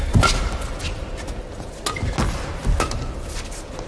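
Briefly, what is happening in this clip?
Badminton rackets striking the shuttlecock in a fast doubles rally: a string of sharp hits at uneven intervals.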